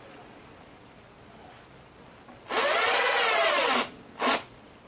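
Cordless impact driver running a cleat screw into a rubber boot sole. It whines for just over a second, its pitch rising and then falling, then gives one short second burst.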